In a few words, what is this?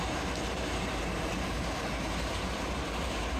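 freight train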